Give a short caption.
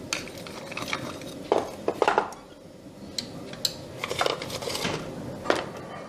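Metallic clinks and scrapes as a steel poker works coal and charcoal in the small firebox of a 2-inch-scale live-steam Shay locomotive, coming in several bursts. This is the fire being built up in layers of charcoal and hard coal. Under it runs the steady hum of the electric blower fan that gives the fire its draft.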